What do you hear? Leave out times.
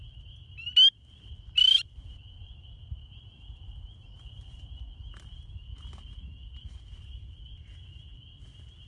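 Spring peepers calling. A nearby male gives loud, short, rising peeps in runs.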